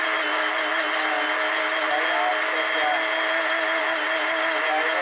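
Personal-size blender running steadily, its motor giving a continuous hum over the churning noise as it blends a liquid fruit-and-plant mixture.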